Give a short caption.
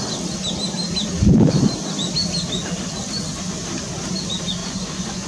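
Small wild birds chirping and twittering in the background throughout, with a few brief hissy rushes and several low thumps.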